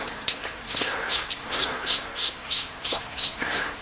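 Small gas lantern's threaded brass fitting being screwed onto an isobutane canister: a string of light metallic clicks and scrapes, a few a second and uneven in spacing.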